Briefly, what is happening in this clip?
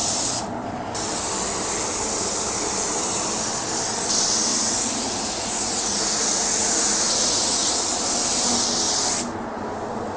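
Gravity-feed automotive paint spray gun hissing as compressed air atomises the paint.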